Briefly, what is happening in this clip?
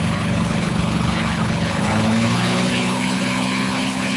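DA-200 four-cylinder boxer engine of a 40%-scale model Extra 330 LX running on the ground with its propeller turning, idling steadily.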